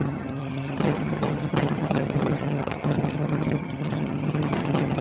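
Fireworks display: aerial shells bursting in a rapid, irregular series of loud bangs over continuous crackling.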